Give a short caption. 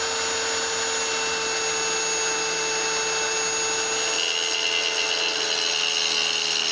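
Small wet tile saw's motor running at a steady high whine while a piece of petrified wood is held against the blade.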